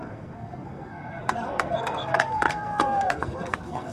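Players and bench shouting during a beach handball game, with a run of sharp cracks about one and a half seconds in and one long held call near the middle.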